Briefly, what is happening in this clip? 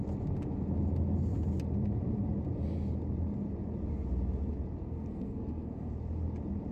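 Cummins 5.9-litre diesel of a one-ton Dodge pickup running, heard from inside the cab.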